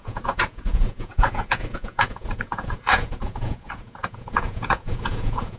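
Irregular small clicks and taps of fingers pushing a laptop memory module into its slot in the open memory compartment, with one sharper click about three seconds in, over a low handling rumble.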